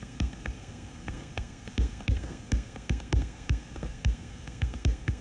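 Apple Pencil tip tapping on an iPad's glass screen while handwriting words: an irregular run of light clicks, about two or three a second.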